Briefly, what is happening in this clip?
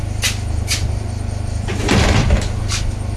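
Scattered light clicks and knocks over a steady low hum.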